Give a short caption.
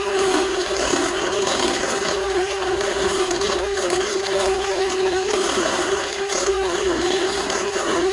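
Electric hand mixer whipping cream in a glass bowl.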